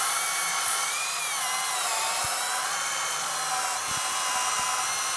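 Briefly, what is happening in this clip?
Kobalt brushless hammer drill on speed 2 driving a 3-inch hole saw into wood: a steady motor whine with the teeth rasping through the timber.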